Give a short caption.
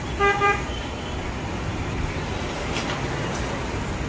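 Road traffic going past.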